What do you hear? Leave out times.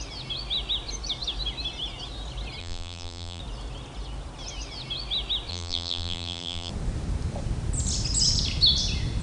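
Songbirds singing in rapid, high, repeated trills.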